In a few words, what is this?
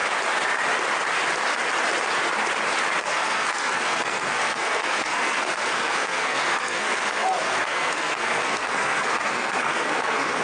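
applause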